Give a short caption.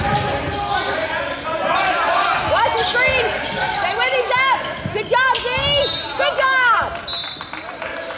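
Basketball game on a hardwood gym floor.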